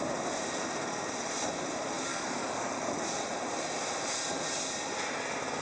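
Cable tray roll forming line running steadily under test: an even hum of electric drive motors and gearboxes turning the forming rolls.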